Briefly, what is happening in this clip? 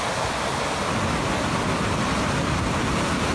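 Sea surf breaking and washing up the sand around the pier's pilings, a steady rushing.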